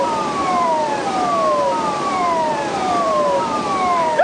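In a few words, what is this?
siren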